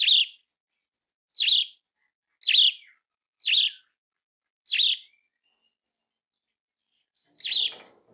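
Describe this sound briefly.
Jalak suren (Javan pied starling) calling.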